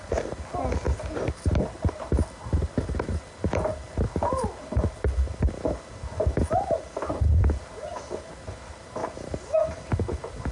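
Irregular knocks and clicks, several a second, with a duller thud about seven seconds in and short squeaky pitched sounds between them: handling and movement noise from someone moving about in the dark.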